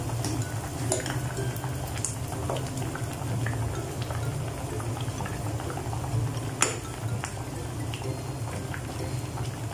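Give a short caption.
A large pot of beef shank soup with kangkong and green chillies at a rolling boil, bubbling and popping steadily.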